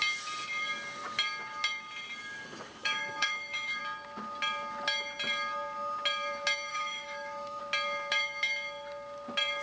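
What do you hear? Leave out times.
A replica early B&O steam locomotive pulling open coaches slowly past. Steam hisses in repeated surges, with many sharp clicks and clanks from the wheels and running gear, over a steady high-pitched ringing tone.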